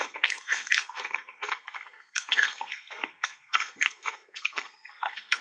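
Chewing and crunching a block of ice coated in matcha powder: dense crackling crunches with a short pause about one and a half seconds in. A fresh bite comes near the end.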